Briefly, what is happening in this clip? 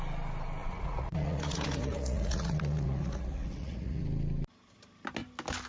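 A car tyre rolling over and crushing small objects, with the car's engine running low and steady and sharp cracks and crunches as candy, a sweet tube and a plastic cup break under the wheel.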